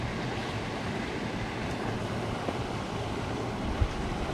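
Steady rush of water pouring through a small weir outflow, with a single dull thump about four seconds in.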